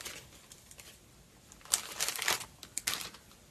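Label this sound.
rustling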